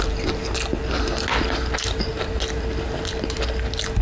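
Close-miked chewing of a mouthful of Flamin' Hot Cheetos sope: a run of small wet clicks and crunches, with one louder crunch about one and a half seconds in.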